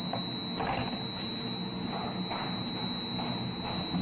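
Handling noise from unpacking a hair clipper: two sharp clicks about a third of a second and a second in, then light rustling of plastic wrap and a charger cord, over a steady high-pitched whine.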